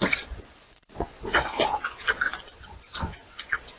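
Close-up mouth sounds of someone biting and chewing fried shrimp: faint, irregular clicks and crunches.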